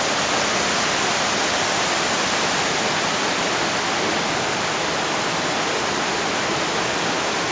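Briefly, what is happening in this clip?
Steady rushing of water from the stream and waterfall, an even hiss with no change in level.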